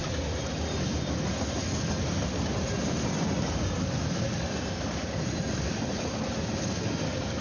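Freight train cars rolling past at speed: a steady, even noise of steel wheels running on rail.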